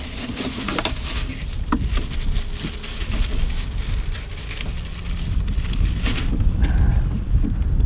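Plastic grocery bag crinkling and rustling as it is stuffed into a motorcycle's hard saddlebag, with a few sharp knocks of handling and a steady low rumble underneath.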